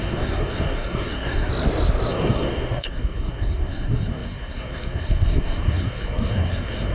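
Cricket-like insect chirping in an even, steady pulse, over a low rumble. A single sharp click comes about two and a half seconds in.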